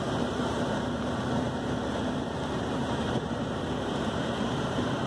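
Steady drone of a bus's engine and road noise, heard from inside the moving bus, with a faint low hum running under it.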